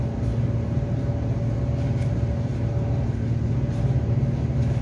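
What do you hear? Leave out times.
A steady low machine hum with a few faint fixed tones above it, the loudest sound throughout. Faint scattered clicks and rustles of a fabric face mask and its plastic bag being handled.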